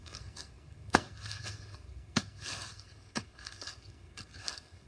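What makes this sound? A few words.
hand tool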